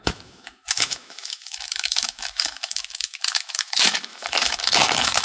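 Wrapper of a Tim Hortons Upper Deck hockey card pack crinkling in the hands and being torn open, with scattered small crackles and two louder tears near the end.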